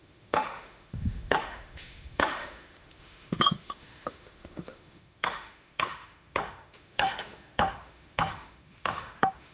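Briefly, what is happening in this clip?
Repeated blows on the back of a steel hatchet driven as a wedge into a fresh green tan oak log to split it, each a sharp knock with a short ring.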